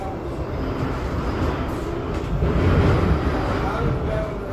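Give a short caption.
Cabin running noise of an SMRT C751B metro train pulling out of a station into the tunnel.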